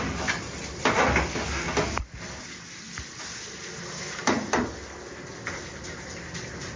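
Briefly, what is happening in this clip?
Handheld shower sprayer running, water spraying onto a wet dog and splashing into a stainless steel grooming tub, with frequent small knocks and clatters, while the shampoo is rinsed out.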